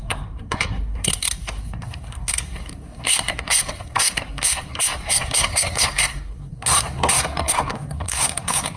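Quarter-inch drive ratchet with a 10 mm long socket clicking as a motorcycle battery terminal bolt is turned, in quick runs of sharp clicks that pick up from a few scattered ones to steady strings from about a third of the way in.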